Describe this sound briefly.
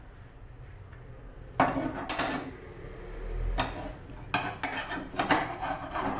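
Metal pots and kitchen utensils clattering on the stovetop.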